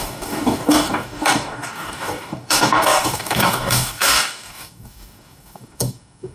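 Irregular clicking and crackling, like small things being handled, with the sharpest click about four seconds in; after that it is nearly quiet.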